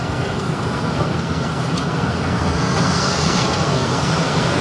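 A motorhome's engine running, heard from inside the cab as a steady, even hum with road noise.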